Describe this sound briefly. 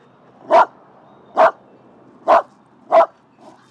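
Shetland sheepdog barking repeatedly.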